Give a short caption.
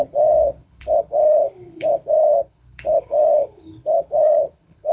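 A young spotted dove calling.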